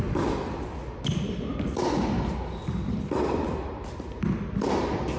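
Tennis balls struck by racquets and bouncing on a clay court in a large indoor hall. Each sharp hit echoes, with a loud strike about two seconds in and another near the end, and quieter knocks between.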